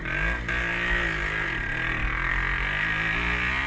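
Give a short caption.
Old Jawa motorcycle engine running under load on a steep climb, its pitch rising and falling repeatedly as the revs change.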